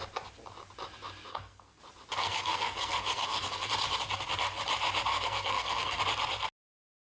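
Light taps, then quick back-and-forth scrubbing on a small corroded phone part to clean off corrosion and dirt. The scrubbing starts about two seconds in and cuts off suddenly about a second before the end.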